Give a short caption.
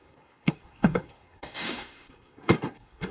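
Clicks, knocks and light rattles of plastic kitchen gadgets being handled and operated.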